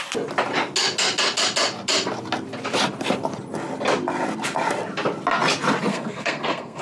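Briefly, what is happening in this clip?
Workshop handling noise.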